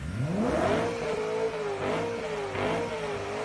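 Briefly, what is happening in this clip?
BMW E92 M3's V8 being revved in the stall.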